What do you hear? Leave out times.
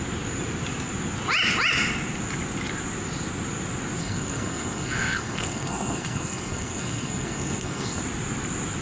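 New Caledonian crows calling.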